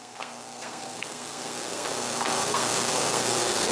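A pause filled by room tone: a steady hiss that slowly grows louder, with a few faint light clicks from hands handling things at a wooden lectern.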